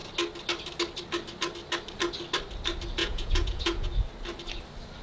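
Newborn Holstein calf sucking milk from a metal bucket: rhythmic wet smacking sucks about four a second, thinning out near the end. A low bump about three and a half seconds in.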